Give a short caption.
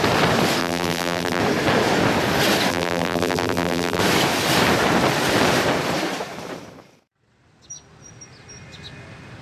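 Loud running rattle and rush of a train in motion, heard from aboard.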